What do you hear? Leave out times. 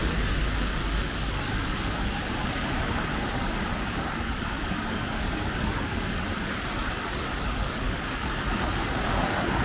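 Road traffic on a wet city street.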